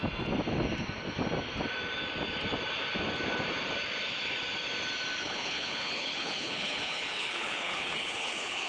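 Four-engine turbofan jet with gear down flying low directly overhead: a steady jet rumble with high engine whine tones that shift and drop in pitch as it passes.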